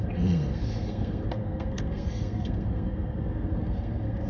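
A few light clicks of a plastic spoon against a plastic dessert cup, over the steady low hum of a car's cabin. A short hummed "mm" comes about half a second in.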